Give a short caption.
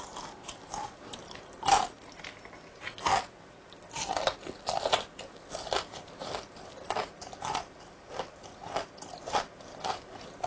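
Close-miked chewing of crispy fried chicken and battered fried squid.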